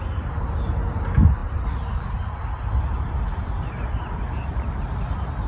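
Wind rumbling on the microphone, with one bump about a second in and faint bird chirps. From about halfway, a faint thin high whine comes in from the model jet's distant 50 mm electric ducted fan.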